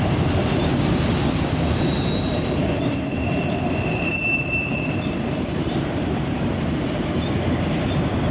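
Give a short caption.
Loaded autorack freight cars rolling past in a steady loud rumble of wheels on rail.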